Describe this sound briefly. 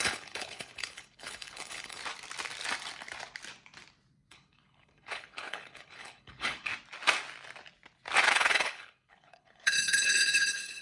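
Plastic candy wrapper crinkling and tearing as a Milka Bonibon pack is opened by hand.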